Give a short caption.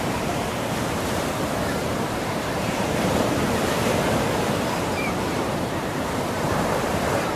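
Strong wind blowing across the microphone.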